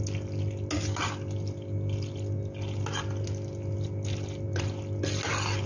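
A spoon stirring elbow macaroni through thick bechamel sauce in a stainless steel pot, with a few short scrapes and clinks against the pot, over a steady low hum.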